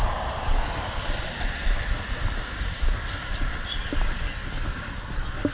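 Wind buffeting the microphone in uneven, gusting rumbles, with road traffic going by.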